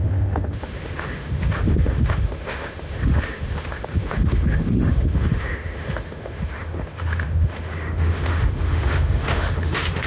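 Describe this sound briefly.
Footsteps walking along a dirt and grass trail, faint irregular steps over a low steady rumble.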